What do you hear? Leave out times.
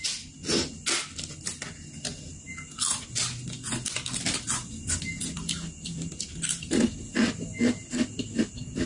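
A large crispy cracker being broken apart by hand into a bowl of soup, with many sharp, irregular crackling snaps.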